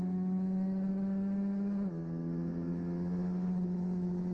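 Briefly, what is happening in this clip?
A mini racing motorcycle's engine run hard at high revs, its pitch climbing under acceleration, stepping down abruptly at gear changes and dipping as it slows for corners, over and over, with a steady rushing hiss of wind.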